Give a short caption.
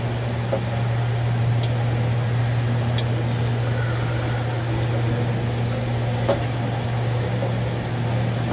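Engine oil pouring in a steady stream from the open drain plug hole into a drain pan, over a loud, steady low hum, with a few faint ticks.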